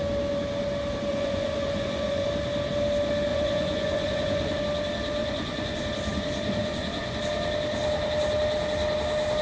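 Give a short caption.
Class 319 electric multiple unit running at speed, heard from inside the passenger saloon: steady rolling noise with a traction whine that rises slowly in pitch as the train gathers speed.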